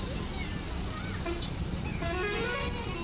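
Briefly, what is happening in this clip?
Swollen floodwater rushing steadily.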